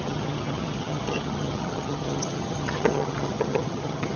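Wheat-flour and oats namkeen deep-frying in hot oil in a kadai: a steady sizzle, with a few light taps of the spoon against the pan in the second half.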